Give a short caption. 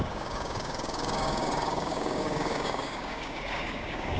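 Helicopter running overhead: a steady fast rotor chop over engine and wind noise.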